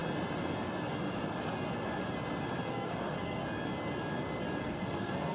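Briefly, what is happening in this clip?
Grab ship unloader crane's machinery running with a steady drone and several steady high tones above it.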